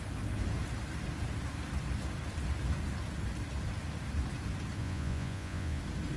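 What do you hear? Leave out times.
Steady rain during a thunderstorm, with a continuous low rumble of thunder underneath.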